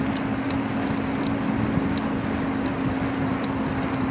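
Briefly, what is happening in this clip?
Riding noise of a bicycle on a road: wind rushing over the microphone and tyre rumble.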